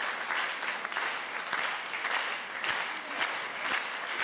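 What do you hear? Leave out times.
Theatre audience applauding a curtain call, a dense clatter of many hands that begins suddenly and later settles into more even, rhythmic clapping.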